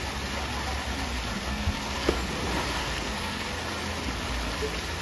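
Steady splashing hiss of several water jets from a pirate-ship pool structure's cannons pouring into the pool, with a low rumble under it.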